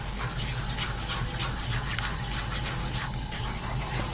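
Mushroom and white wine sauce simmering in a pan over the heat, with many faint crackles and pops over a steady low hum.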